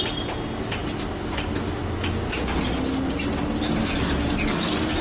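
Interior of a Nissan Diesel Space Runner UA city bus under way: a steady low engine drone, with rattling and clicking of the cabin fittings throughout.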